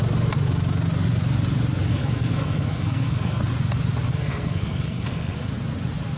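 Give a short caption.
Outdoor forest ambience.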